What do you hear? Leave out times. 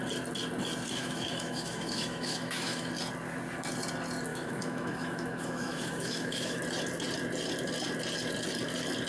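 Wire whisk beating a runny cake batter of orange juice, oil and cornmeal by hand in a glass bowl: a faint, quick rhythmic swishing with small clicks of the wires.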